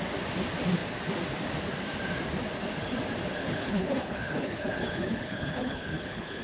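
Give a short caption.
Narrow-gauge Bernese Oberland Railway electric train running, heard from aboard: a steady rumble of wheels on rails, with thin high wheel squeal coming and going.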